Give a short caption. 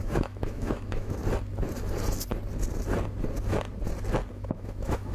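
Close-miked biting and chewing of soft, snow-like white ice.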